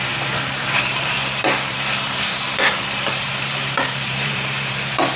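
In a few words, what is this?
stirring pan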